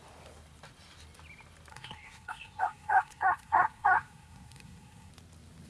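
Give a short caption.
Wild turkeys calling in the field.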